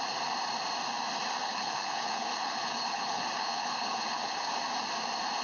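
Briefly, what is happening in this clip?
Mirage 2000D's SNECMA M53 jet engine running steadily on the ground: an even rushing noise with a steady high whine over it.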